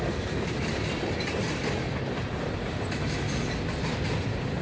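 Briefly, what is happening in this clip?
Cars of a Norfolk Southern mixed freight train, tank cars and boxcars, rolling past at close range: a steady rumble with wheels clicking over the rail joints.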